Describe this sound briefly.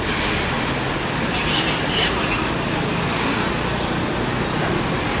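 Steady street ambience: road traffic running along with faint background voices.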